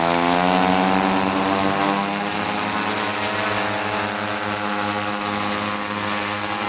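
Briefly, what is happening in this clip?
Piston engine of a large-scale RC warbird model running up.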